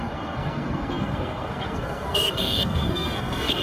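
Street traffic noise, a steady rumble, with a high-pitched tone sounding from a little past halfway until just before the end.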